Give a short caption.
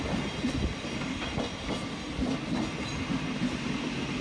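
A train running through the station, its wheels clattering over the track against a steady rumble.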